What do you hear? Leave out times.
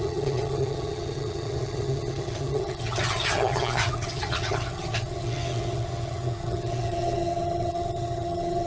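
Electric potter's wheel motor running with a steady hum and whine.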